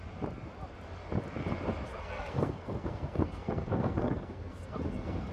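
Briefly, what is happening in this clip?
Airbus A380's four turbofan engines heard from the ground as the airliner banks and flies past, a steady jet rumble with a thin whine, mixed with nearby voices.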